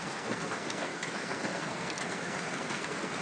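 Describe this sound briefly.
Hailstorm pelting down: a dense, steady downpour of hail and rain, with many sharp ticks of hailstones striking hard surfaces.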